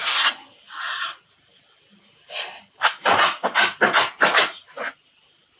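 Plastic glue spreader scraping white glue across a wooden laminating strip: two slower strokes, then after a pause a quick run of about seven short scraping strokes.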